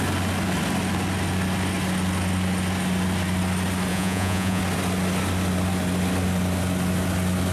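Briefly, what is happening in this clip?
Kubota DC70 combine harvester's diesel engine running steadily under load while it cuts rice.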